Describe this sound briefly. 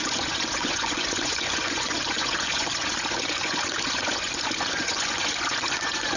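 Running water trickling steadily into a pond, an even splashing hiss without pause.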